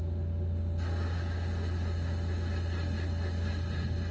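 Abrasive blasting in a sandblast cabinet: a steady hiss of air and grit from the blast nozzle against a pressed-steel toy truck part, over a constant low hum. The blast is off at first and starts about half a second in.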